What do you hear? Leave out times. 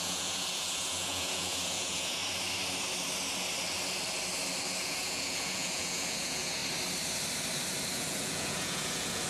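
Twin Garrett TPE331 turboprops of a Dornier 228-212 taxiing: a steady propeller drone with a high turbine whine that slowly shifts in pitch.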